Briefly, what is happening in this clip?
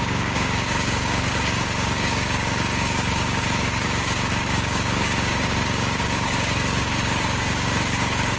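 Forest Master FM6DD-MUL petrol wood chipper-shredder running steadily on its 6.5 hp four-stroke engine.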